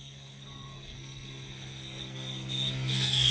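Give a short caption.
A motor vehicle passing by.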